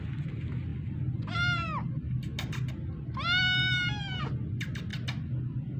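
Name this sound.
kitten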